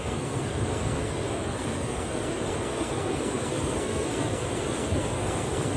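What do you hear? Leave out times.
Heavy typhoon surf breaking and washing in, a steady rushing roar with a low rumble and no single crash standing out. Wind buffets the microphone.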